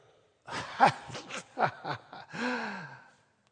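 A man laughing breathily on stage: a string of airy, huffing exhalations that ends in a short voiced sigh about two and a half seconds in.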